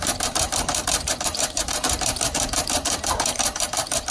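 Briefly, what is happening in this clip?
Rabbits drinking from the metal sipper tube of a hanging water bottle.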